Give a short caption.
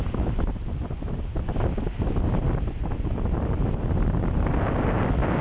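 Ocean surf breaking at the shoreline and its foam washing over the shallows, with strong wind buffeting the microphone in a heavy low rumble.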